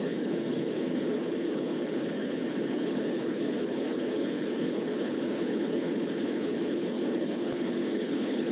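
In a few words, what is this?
aircraft engine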